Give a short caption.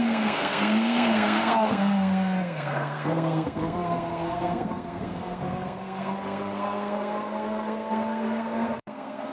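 Renault Clio rally cars cornering hard one after another, their engines revving up and down through gear changes, with some tyre squeal.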